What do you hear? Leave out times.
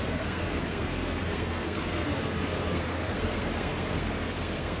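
Passenger ferry under way: a steady rush of churning propeller wake water over the continuous low hum of its engines.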